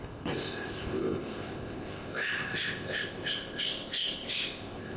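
Clear plastic bag crinkling and rustling as cockroaches are handled out of it, in a run of short scraping bursts, about three a second, through the second half. A sudden louder sound comes about half a second in.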